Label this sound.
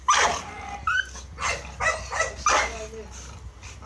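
dog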